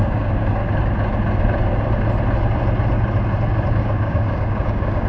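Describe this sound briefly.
Diesel locomotive engine running steadily at low revs as the train moves slowly away.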